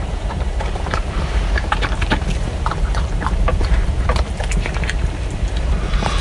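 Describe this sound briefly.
A puppy eating from a metal bowl: irregular chewing and small clicks against the bowl, over a steady low rumble.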